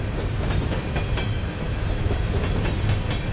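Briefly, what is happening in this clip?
Freight train of coal cars rolling past: a steady rumble of steel wheels clicking over rail joints.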